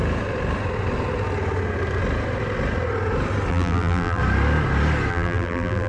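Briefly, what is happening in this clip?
All-terrain vehicle engine running steadily under load while being ridden, its pitch rising and falling as the throttle is worked.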